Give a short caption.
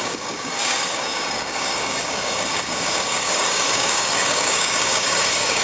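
A British Rail Class 60 diesel-electric locomotive.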